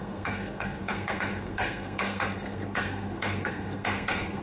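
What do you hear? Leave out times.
Chalk tapping and scraping on a chalkboard as words are written.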